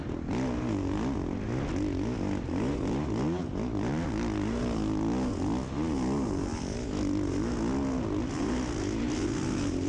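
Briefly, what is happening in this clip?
Dirt bike engine heard from on board, revving up and down continuously as the bike is ridden through deep sand ruts and berms.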